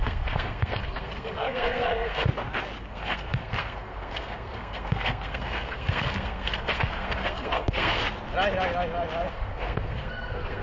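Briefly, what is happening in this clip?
Futnet ball being kicked and bouncing on an asphalt court.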